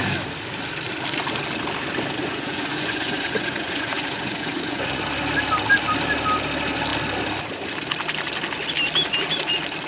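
Boat engine running steadily at idle, with a continuous trickle and splash of water.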